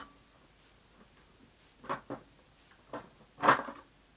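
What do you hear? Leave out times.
Scattered sharp clicks and knocks of the plastic housing of an Elektrosila-2 vacuum cleaner being handled and fitted together during reassembly.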